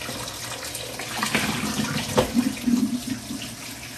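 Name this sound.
kitchen faucet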